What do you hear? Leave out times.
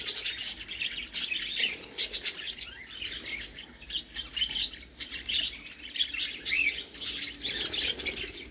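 Budgerigar chatter: a continuous run of short chirps and squawks.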